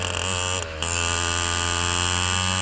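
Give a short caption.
Racing kart's engine heard from on board, revving up and down through a lap: the pitch climbs along the straights and drops off sharply into the corners.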